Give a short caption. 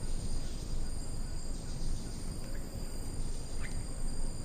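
Tropical rainforest insect chorus: a steady high-pitched drone at two pitches.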